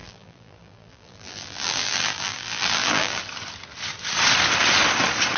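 Plastic shopping bag crinkling and rustling as hands rummage through a plastic storage box, starting about a second in, with a sharp click near the end.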